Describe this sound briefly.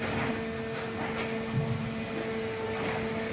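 Concrete block production line running.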